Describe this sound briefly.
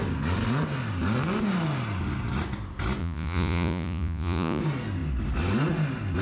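Turbocharged 2JZ drift car engine running at a fast idle and being blipped through a hand-pulled throttle cable, its revs rising and falling over and over with short steady stretches in between, as it warms up after starting.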